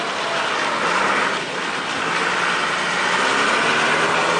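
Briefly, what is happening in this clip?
Vehicle engine and traffic noise.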